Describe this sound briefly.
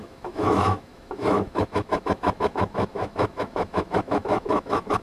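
Surform rasp shaving the edge of a basswood bass guitar body, cutting aggressively. A few slow, separate strokes come first.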